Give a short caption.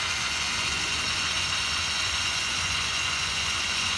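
DeWalt rotary polisher running steadily at between 1,000 and 1,400 RPM, spinning a flex-shaft attachment with a small polishing pad.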